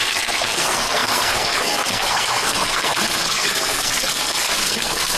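Water running and trickling steadily into a concrete water tank, a little quieter near the end.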